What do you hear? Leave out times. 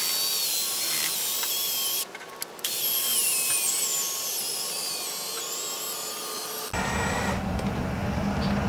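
Power drill spinning a paint-mixer paddle in a gallon can of paint, its motor whine rising in pitch as it speeds up and later drifting and falling.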